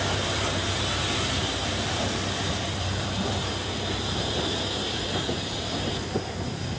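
British Railways Standard 4 2-6-4 tank steam locomotive passing close by, steam hissing loudly from low around its wheels over a steady low hum; the hiss fades about six seconds in.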